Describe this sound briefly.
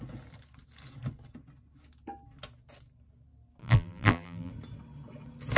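A chef's knife chopping an onion on a wooden cutting board.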